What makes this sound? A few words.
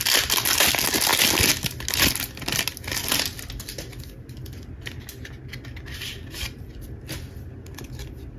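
card wrapper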